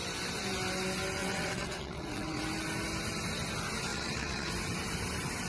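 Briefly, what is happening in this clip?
A turbocharged Nissan 370Z and a BMW F10 M5 accelerating flat out side by side, heard from inside a car, with heavy wind and road noise.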